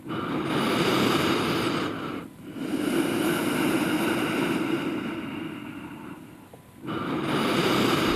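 Sound-design track of an architectural projection show: washes of noise, like surf or breath, that swell and fade, dropping away almost to nothing three times and building back up.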